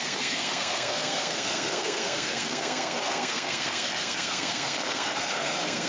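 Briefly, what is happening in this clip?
Pressure washer lance spraying a high-pressure jet of water onto a car's body and windows: a steady hiss.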